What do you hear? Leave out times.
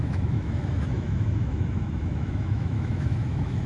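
Steady low rushing outdoor noise, with a few faint clicks.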